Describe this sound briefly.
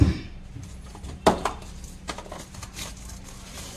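Small cardboard jewellery boxes knocking and clattering as they are grabbed and shifted by hand.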